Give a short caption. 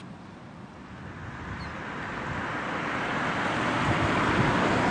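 A gust of wind.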